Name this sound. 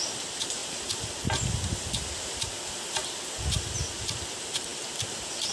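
pestle and mortar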